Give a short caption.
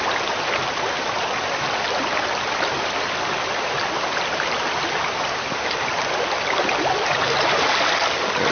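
Shallow creek running over a rocky riffle: a steady rush of water, broken a few times by brief louder bursts of noise.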